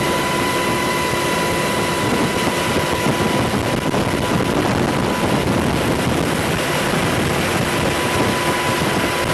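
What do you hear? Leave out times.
Steady drone of military helicopter turbine engines and rotors, with a constant high-pitched whine over a broad rushing noise.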